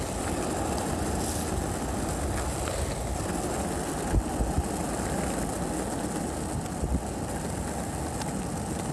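Penny board wheels rolling over asphalt: a steady, coarse rumble, with a few sharper thumps near the middle as the board runs over bumps in the road.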